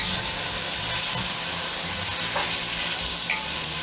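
Ground beef, corn and black beans sizzling steadily in a hot pot while a wooden spoon stirs them through.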